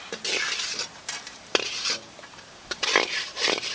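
Irregular rustling and light clinks from handling stainless-steel bowls and dishes.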